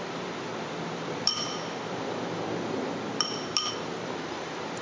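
Metal spoon stirring a dry ground spice mix in a glass bowl: a steady scraping rustle, with three ringing clinks of the spoon against the glass, one about one and a half seconds in and two close together about three and a half seconds in.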